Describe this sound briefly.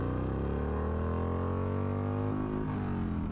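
Harley-Davidson Iron 883 Sportster's air-cooled V-twin through a Two Brothers Racing Comp S stainless 2-into-1 exhaust, accelerating hard. Its pitch climbs steadily, revving up to the redline.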